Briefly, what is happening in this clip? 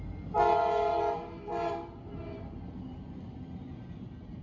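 Commuter train horn blowing at a grade crossing.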